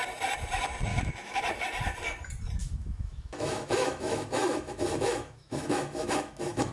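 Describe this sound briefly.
Hand saw cutting dovetails in a board held in a vise, with long stretches of rasping back-and-forth strokes. Between the sawing, sharp separate knocks as a chisel chops out the waste between the tails.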